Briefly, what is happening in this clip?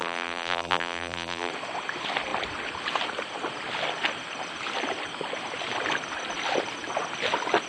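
Irregular sloshing and splashing of footsteps wading through shallow water and wet vegetation, a quick uneven series of splashes throughout.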